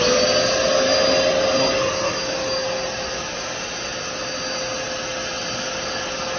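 Wet/dry shop vacuum switched on, its motor whining up to speed and then running steadily as it sucks out a clogged air-conditioner condensate drain line.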